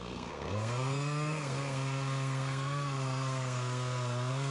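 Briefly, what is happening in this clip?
Chainsaw idling.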